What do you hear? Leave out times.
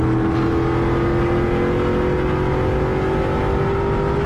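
A Stadium Super Truck's V8 engine at racing speed, its revs rising and falling again and again as it accelerates and lifts for corners.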